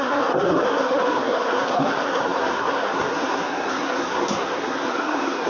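Steady whir and hum of the off-grid inverters' and battery rack's cooling fans working under a heavy house load, with a few faint knocks.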